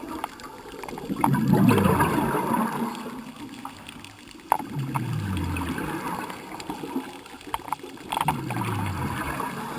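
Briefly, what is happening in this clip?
Scuba diver's regulator heard underwater.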